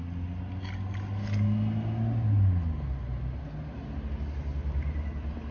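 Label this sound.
motor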